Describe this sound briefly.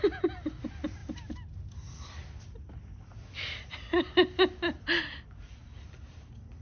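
A person laughing in two bouts, each a run of short pitched 'ha' pulses with breathy edges, the first falling in pitch.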